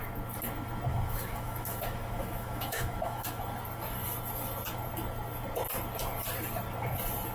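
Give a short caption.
Latex surgical gloves being worked on the hands, giving irregular small clicks and snaps.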